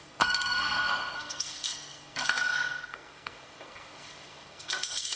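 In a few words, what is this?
weight plates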